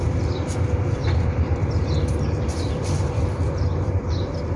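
Small birds repeatedly giving short, high chirps over a steady low rumble.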